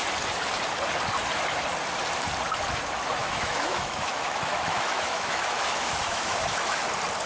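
Water rushing and lapping along the hull of a small sailboat under way: a steady hiss with a few small splashes.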